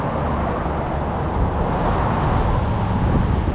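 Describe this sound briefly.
Street traffic with cars going by on a busy road, mixed with wind blowing on the microphone.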